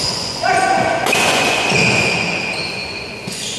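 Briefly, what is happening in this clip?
Badminton rally: sharp racket strikes on the shuttlecock, each echoing in a large hall, with sneakers squeaking in short high chirps on the wooden court.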